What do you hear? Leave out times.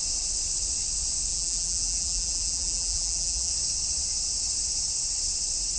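A chorus of cicadas shrilling steadily in a dense, unbroken high-pitched drone, with a low rumble underneath.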